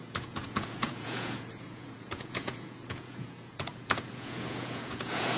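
Laptop keyboard being typed on: irregular sharp key clicks in short runs, with a soft hiss for about a second near the end.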